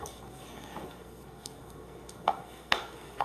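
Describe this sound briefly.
Two boxer dogs tussling over a plush toy: a scattering of short, sharp clicks and clinks, about seven in all.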